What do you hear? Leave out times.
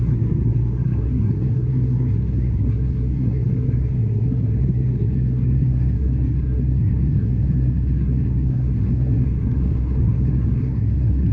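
Car engine running steadily, heard from inside the cabin as a low, even hum.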